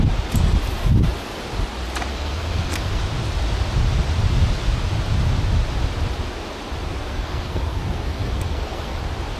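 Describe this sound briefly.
Wind rumbling on the microphone outdoors.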